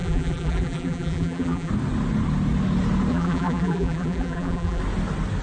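Steady low rumble of road traffic, with a man's voice speaking briefly at the start and again about three and a half seconds in.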